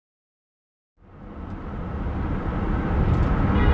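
Silence, then about a second in a low, steady car rumble fades in and grows louder, picked up by a dashcam inside a car stopped in traffic.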